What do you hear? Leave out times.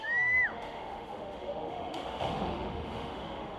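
Rink noise of an ice hockey game: a steady din from the arena with sharp stick-and-puck clacks.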